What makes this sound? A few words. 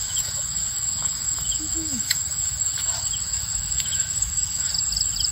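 insect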